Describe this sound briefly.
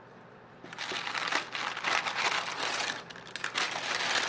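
Wax paper wrapping crinkling loudly as it is lifted out of a cardboard box and unfolded.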